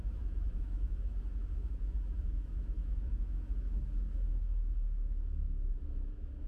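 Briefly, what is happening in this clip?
Isuzu Traviz light truck running as it drives through street floodwater, heard from inside the cab: a steady low rumble.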